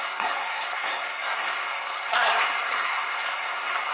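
Fire truck horn giving one short, loud toot a little over two seconds in, over a steady background of crowd chatter.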